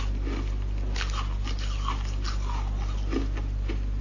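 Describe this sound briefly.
A person biting and chewing mouthfuls of snowy crushed ice, giving many short irregular crunches, mixed with a metal spoon scraping through the ice in a plastic tub. A steady low hum runs underneath.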